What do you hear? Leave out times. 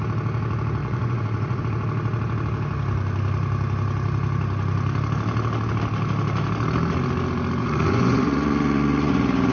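Foremost Nodwell 240 tracked carrier's engine idling steadily.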